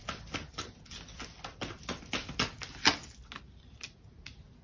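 Tarot cards being handled on a table: a run of light, uneven clicks and taps, the loudest about three seconds in, then thinning out.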